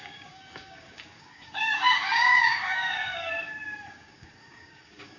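Rooster crowing: one long cock-a-doodle-doo starting about one and a half seconds in and lasting about two seconds, with a fainter call near the start.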